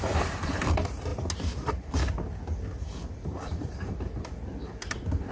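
A car's cabin air filter being handled in its plastic housing behind the glove box: a few light plastic clicks, and a louder rustling scrape near the end.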